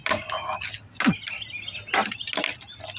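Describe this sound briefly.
Tech Deck fingerboard clacking on a concrete tabletop: a string of sharp, irregular clicks and taps as the tail is popped and the wheels and deck land, about eight in all.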